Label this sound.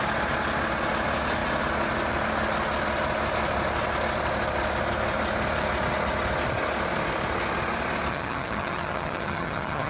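diesel engine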